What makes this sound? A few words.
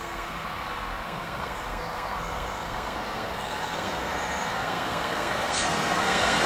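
train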